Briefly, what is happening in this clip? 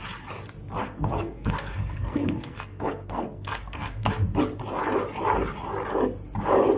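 Wooden spoon stirring and scraping melting sugar around a nonstick pan in repeated, irregular strokes, as the sugar turns to caramel.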